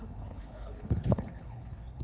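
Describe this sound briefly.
Five-a-side football on an artificial pitch: players' indistinct shouts to one another, with the thuds of the ball being kicked.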